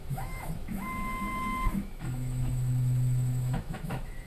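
Stepper motors of a Milo V1.5 desktop CNC mill driving its axes through an automated single-axis probing cycle. It makes a series of separate moves, each a steady whine that starts, holds and stops. The pitch changes from move to move, and the longest move, in the middle, is lower-pitched.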